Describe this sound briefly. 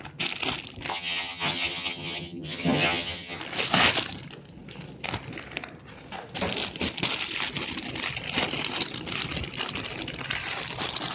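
Plastic packaging crinkling and rustling as a bubble mailer and a clear plastic bag are handled and opened, in uneven bursts with a few sharp crackles.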